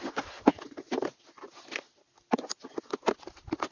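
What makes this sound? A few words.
plastic sack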